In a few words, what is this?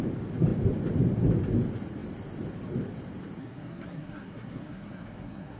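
thunder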